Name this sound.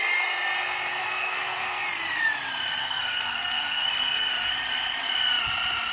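hedge trimmer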